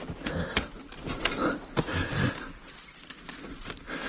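Dry brush, vines and twigs crackling, scraping and snapping as someone shoves through a thicket on foot, with irregular snaps and steps throughout.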